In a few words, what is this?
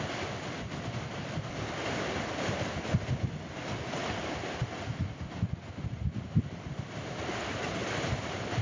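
river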